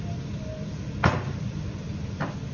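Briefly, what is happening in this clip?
Dishes being handled on a kitchen counter.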